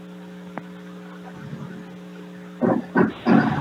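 A steady, low electrical hum with a few even overtones, with one small click about a second in; a voice comes in near the end.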